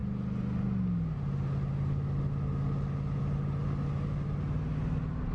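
2003 Chevy Silverado's V8 heard from inside the cab while driving, pulling hard at first. About a second in the engine note falls, then holds steady as the truck cruises.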